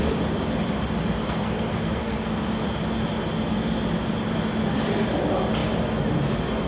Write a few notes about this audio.
all trains are late because of heavy thunderstorms, departure is uncertain, ideling in waiting room, listening to the station, (Sony PCM D50, Primo EM172)